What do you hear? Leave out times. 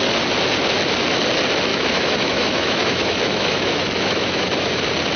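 KTM 950 Super Moto's V-twin engine pulling along under way, its pitch climbing gently and stepping at gear changes several times, over steady wind rush on the microphone. The engine is held to about half revs by a fuel pump problem.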